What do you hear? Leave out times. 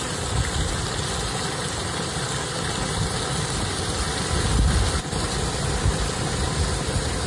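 Wind buffeting an outdoor microphone.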